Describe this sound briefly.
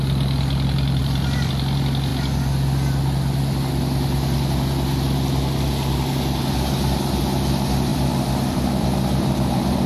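Cargo barge engines running steadily at close range, a low even drone, with water churning along the hulls.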